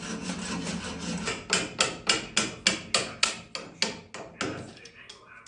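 A hand tool worked on a wooden trim piece: steady scraping for about two seconds, then quick, even strokes about three to four a second for about three seconds, and one louder stroke near the end.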